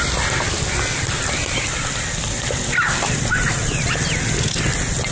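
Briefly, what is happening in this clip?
Outdoor background with scattered short bird calls.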